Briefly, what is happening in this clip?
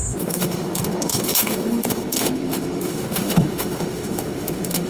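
Loose white plastic stair railing rattling and clacking as it is handled and lifted out of its bracket.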